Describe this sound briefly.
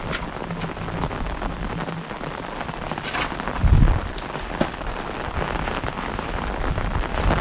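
Steady rain falling on a surface.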